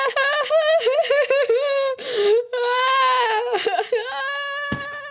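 A person screaming a long, high-pitched, wavering "aaah" over several breaths: an acted scream recorded as a voice-over take. A sharp click comes near the end, just before it stops.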